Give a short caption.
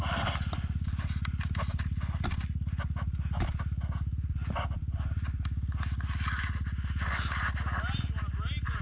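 Dirt bike engine idling steadily, with scattered sharp clicks and knocks over it.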